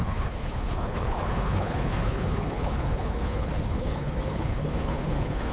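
Steady city traffic and road noise heard from a moving bicycle: an even rush with a deep rumble underneath, no single event standing out.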